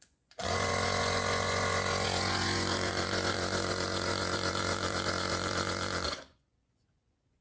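KeepUp cordless portable tire inflator's compressor running steadily from about half a second in, then shutting off by itself after nearly six seconds: the automatic cut-off as the tire reaches the preset 8 psi.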